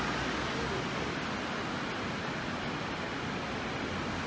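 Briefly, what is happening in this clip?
Steady rushing of a waterfall cascading down rock, an even, unbroken wash of water noise.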